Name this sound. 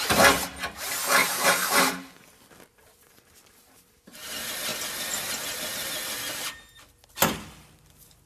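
drill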